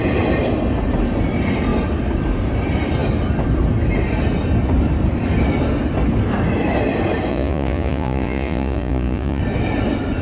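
Freight train of double-stack container well cars rolling past at close range: a steady rumble of steel wheels on the rails, with a faint high wheel squeal coming and going.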